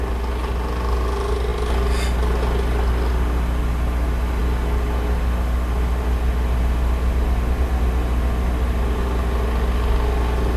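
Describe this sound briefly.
Steady low hum with faint background noise from an open microphone while no one speaks.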